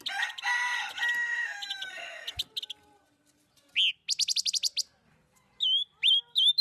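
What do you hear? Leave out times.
Silver-eared mesia (pancawarna) calling and singing in repeated bursts: short quick phrases and rapid high trills.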